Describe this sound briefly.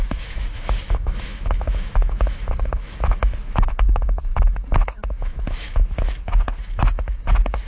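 Horse's hoofbeats at a canter on sand arena footing, an irregular run of thuds and knocks, over a steady low rumble of wind and jolting on a rider-worn action camera.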